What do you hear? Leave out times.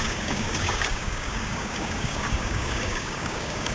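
River water rushing through riffles and splashing against a kayak's bow close to the microphone, a steady rush with many small splashes.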